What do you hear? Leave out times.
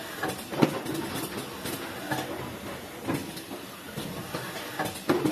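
Automatic tray former, a box-folding machine, running as it folds cardboard fruit boxes.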